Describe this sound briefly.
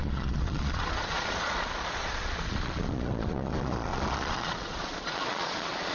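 Wind rushing and buffeting over the microphone together with skis hissing over packed snow on a downhill run, rising and falling in swells.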